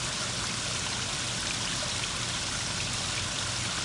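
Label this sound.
stream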